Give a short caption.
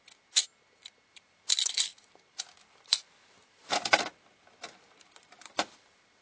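Small plastic parts of an opened Astroswitch toy switch clicking and rattling as they are handled: a string of sharp clicks.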